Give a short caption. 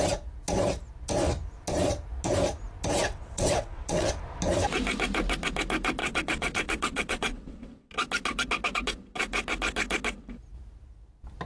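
Flat hand file rasping over a metal dog tooth clamped in a vise, to take lips and burrs off the worn part.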